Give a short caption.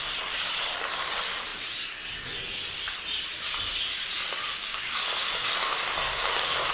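Hand-cranked rotary grater shredding boiled eggs with their shells, a steady grating scrape, over the chattering of budgerigars in their cages.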